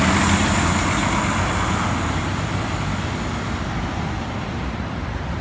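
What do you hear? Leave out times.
NovaBus LFS articulated city bus pulling away and passing close by.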